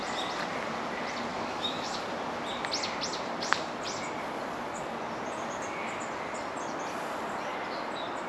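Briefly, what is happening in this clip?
Outdoor ambience: a steady wash of noise with many short, high chirps and calls scattered through it, and a few sharp clicks.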